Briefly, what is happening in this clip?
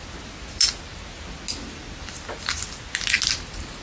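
Parts of a Daiso spinning reel being handled during disassembly, clicking lightly.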